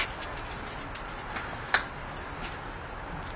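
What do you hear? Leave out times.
A few brief, sharp sounds from the dogs at the doorway.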